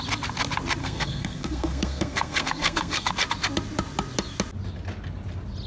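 Plastic flour sifter clicking quickly as it is worked over a metal bowl. The clicks stop about three-quarters of the way through.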